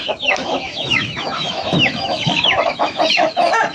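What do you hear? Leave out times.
A flock of ayam kampung (Indonesian free-range village chickens) clucking.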